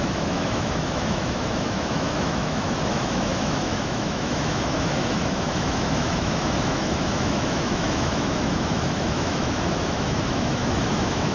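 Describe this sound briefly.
Athabasca Falls: heavy white water pouring into a narrow rock gorge, a loud, steady rushing.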